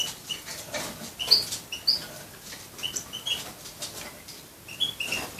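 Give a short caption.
Small songbirds chirping in short high notes, scattered through in loose bouts, mixed with faint clicks and taps.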